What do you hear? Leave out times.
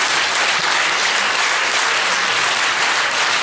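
Audience applauding steadily: many hands clapping at once in a hall.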